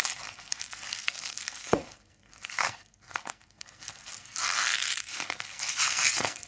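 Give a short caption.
Plastic wrapping crinkling and tearing as it is cut and pulled off an aerosol spray can by hand. There are loud bursts of rustling for the first two-thirds.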